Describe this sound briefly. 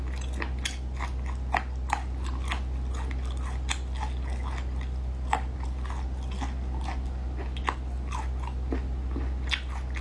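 Close-miked chewing and biting of chewy beef-skin strips.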